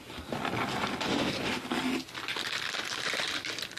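Packaging crinkling and rustling in irregular crackles as hands rummage in a cardboard box of groceries and lift out a packet, starting about half a second in.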